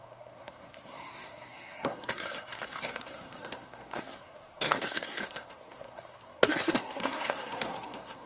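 Metal spade scraping ash and spent charcoal off a metal trash can lid, in about four rough scrapes with scattered clinks.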